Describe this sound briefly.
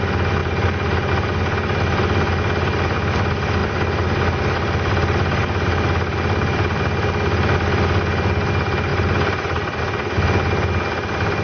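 Boat motor running steadily while the boat moves along the water, with an even, unbroken engine drone.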